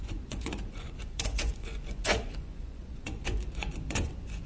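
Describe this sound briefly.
Steel chisel scraping and chipping crusted rust and dirt off an old corroded knife blade on a hard surface: a run of short metal scrapes and clicks.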